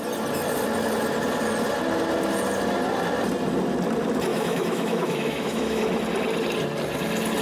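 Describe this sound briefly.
Old pillar drill press running, its bit drilling into a rusty steel flat bar clamped in a machine vise.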